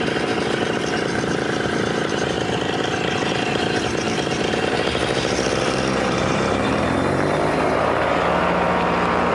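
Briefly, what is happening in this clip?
Moster 185 single-cylinder two-stroke paramotor engine running in flight, with wind rushing over the microphone.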